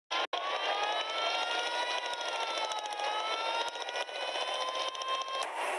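A loud, high horn blast held for about five seconds, its pitch slowly rising and falling, over a noisy background with a few sharp clicks; it cuts off just before the end.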